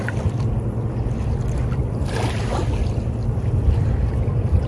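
Small ripples lapping and washing over shell-strewn sand at the water's edge, with one slightly fuller wash about two and a half seconds in, over a steady low rumble.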